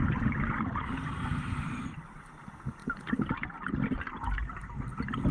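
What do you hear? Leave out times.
Scuba diver's regulator breathing underwater.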